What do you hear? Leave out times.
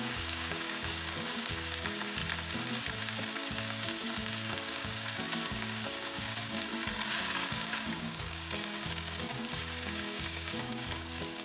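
Choy sum sizzling in hot oil in a stainless steel wok as it is stir-fried, the spatula scraping and tossing the greens against the metal.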